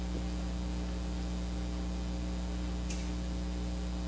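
Steady low electrical hum over faint hiss, with one faint click about three seconds in.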